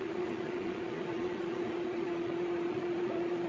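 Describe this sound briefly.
Asphalt paver's diesel engine and machinery running at a steady speed, with a constant pitched hum over a steady engine noise.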